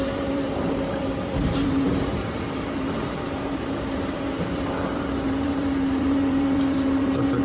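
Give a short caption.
Plate rolling machine running with a steady hum while its rolls pre-bend a 20 mm steel plate.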